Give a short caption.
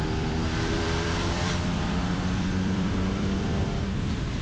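Old Vespa scooter's two-stroke engine running on the move under heavy wind and road noise.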